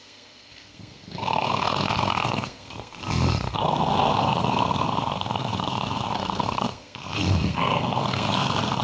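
Dog growling: a long rough growl starts about a second in, then a short one, then two longer drawn-out growls, each breaking off abruptly.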